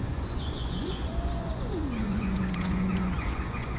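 A cat's long, drawn-out yowl: it rises, holds briefly, then slides down into a low moan that is held for over a second, the kind of sound an angry cat makes. Faint small bird chirps are heard early on.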